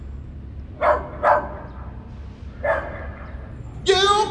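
Sampled dog barking three times in short single barks, about a second in, half a second later and near three seconds, heard through an outdoor "street huge warehouse" room reverb. A man's vocal comes in near the end.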